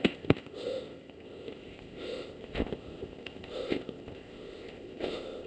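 Irregular crunching and scraping of a climber's steps and gear in snow on a mountain ridge, with two sharp clicks near the start and further knocks and scrapes every second or so.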